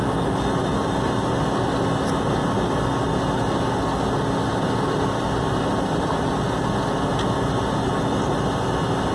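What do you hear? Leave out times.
Steady hum and whir of a Macintosh Performa 637CD and its CRT starting up.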